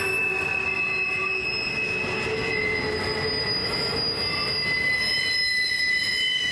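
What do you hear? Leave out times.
Railroad cars rolling past with their steel wheels squealing against the rails.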